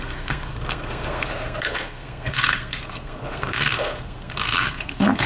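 Snail tape-runner adhesive dispenser rolled across cardstock in several short strokes, each a brief scraping rattle of the roller laying down adhesive.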